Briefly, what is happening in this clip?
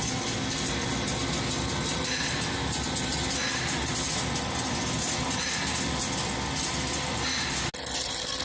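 Heavy CNC lathe (Hankook Protec 9-NC) cutting a steel forging: the spindle runs steadily while the carbide insert takes a heavy roughing cut, with a few brief sharp ticks late on from breaking chips.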